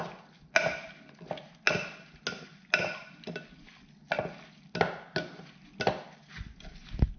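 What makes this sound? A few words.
spoon stirring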